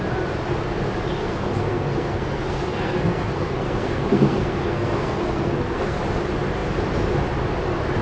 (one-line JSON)
{"title": "Jianguo S. Rd., Changhua City - Traffic sound", "date": "2017-02-15 14:21:00", "description": "Next to the railway, The train runs through, Traffic sound\nZoom H2n MS+XY", "latitude": "24.09", "longitude": "120.55", "altitude": "24", "timezone": "GMT+1"}